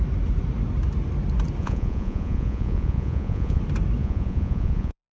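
A car driving along a road: a steady low rumble of engine and road noise that cuts off abruptly about four and a half seconds in.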